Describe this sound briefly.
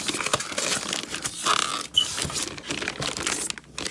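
Packaging being handled by hand: a clear plastic bag crinkling, with foam packing pieces and cardboard scraping and knocking as a rack unit is pulled from its box. A steady run of rustles and sharp clicks, with a couple of brief pauses.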